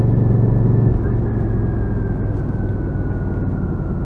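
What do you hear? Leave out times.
Kawasaki VN800 Drifter's V-twin engine running on the move.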